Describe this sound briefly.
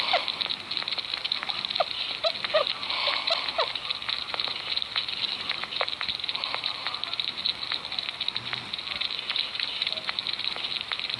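Two sugar gliders making soft, irregular chirping clicks, the contented sound of happy, relaxed gliders. A steady hiss runs underneath.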